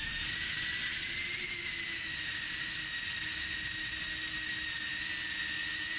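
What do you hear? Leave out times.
Cinewhoop FPV drone's motors and ducted propellers whining steadily, the pitch wavering slightly.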